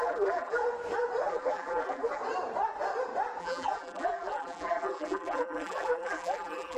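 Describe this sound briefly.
Several Kangal dogs barking at one another without pause in a dominance squabble.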